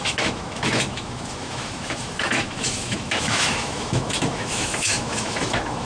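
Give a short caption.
An Andersen 3000 storm door being shifted and held in the entry door opening: a string of irregular knocks, taps and light rattles as its frame bumps against the door frame.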